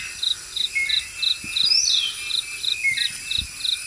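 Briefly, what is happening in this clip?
Forest ambience: a steady high insect drone.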